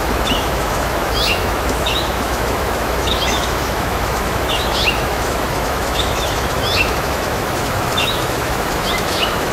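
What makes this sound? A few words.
bird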